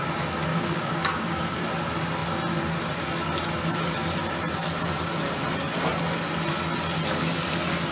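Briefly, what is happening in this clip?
Beaten egg sizzling in a small omelette pan over a gas burner while it is stirred with chopsticks.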